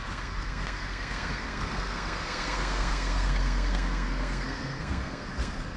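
Outdoor street noise: a steady low rumble and hiss that swells to its loudest around the middle, then fades back.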